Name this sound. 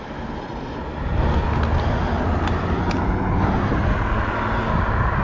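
wind noise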